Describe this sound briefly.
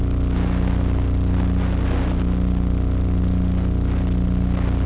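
Steady electric motor and propeller drone of an FPV aircraft, heard through its onboard camera's microphone, with a slow pulsing in the hum. Hissy surges of noise come and go several times over it.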